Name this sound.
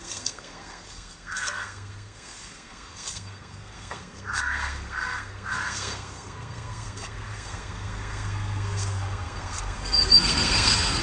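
vehicle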